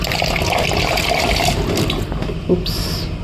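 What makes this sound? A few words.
pouring water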